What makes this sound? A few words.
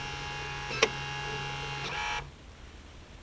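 door lock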